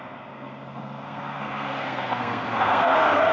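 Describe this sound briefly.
Saab 9000 T16's turbocharged four-cylinder, fitted with an aftermarket exhaust, drives past on a country lane.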